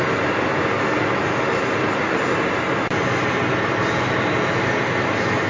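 Metal lathe running with its chuck spinning while a tap cuts threads in the workpiece: a steady mechanical drone that drops out for an instant about halfway through.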